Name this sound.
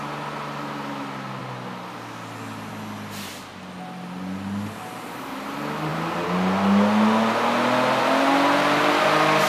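truck engine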